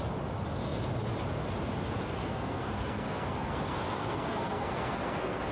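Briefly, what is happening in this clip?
Busy city street traffic: cars and a coach bus passing close, mixed with a ČKD Tatra K2 articulated tram running along the tracks.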